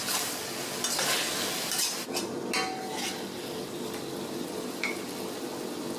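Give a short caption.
Metal spatula scraping and clinking against a stainless steel wok over sizzling food.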